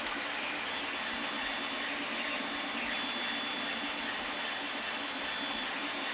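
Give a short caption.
Steady machine hum with a constant low drone, unchanging throughout.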